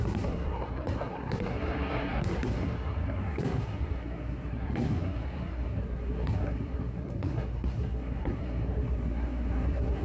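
Aerial fireworks bursting in a show: sharp bangs at irregular intervals of about a second, with a quick cluster of bangs at the start and a crackling hiss around one and a half seconds in, over a steady low rumble.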